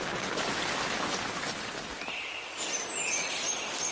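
Soft, steady hiss of rain falling, with small birds chirping from about halfway through.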